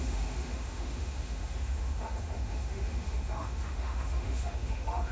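A staged flash flood: a torrent of water rushing and churning down a paved street, a loud steady rush with a deep rumble underneath.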